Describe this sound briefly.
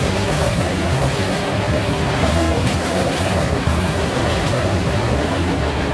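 Freight train's tank cars and covered hopper cars rolling past: a loud, steady rumble of steel wheels on the rails, with wheels clicking over rail joints now and then.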